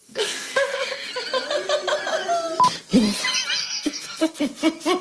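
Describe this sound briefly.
Laughter.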